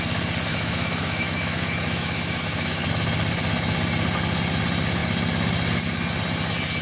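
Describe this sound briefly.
Sawmill band saw running steadily while a log slab is pushed through its vertical blade and sawn into a board.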